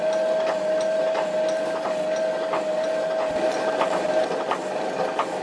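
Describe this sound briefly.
Power hacksaw cutting through a block of aluminium under coolant.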